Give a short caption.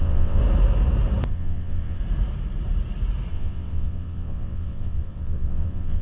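Motorcycle riding along at speed: steady engine hum mixed with heavy wind rush on the microphone.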